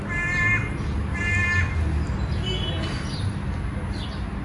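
A crow cawing three times, about a second apart, over a steady low background rumble.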